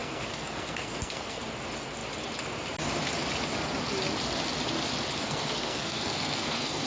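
Heavy rain falling steadily on leaves and splashing into puddles on the ground, with no break; it becomes louder and fuller about two and a half seconds in.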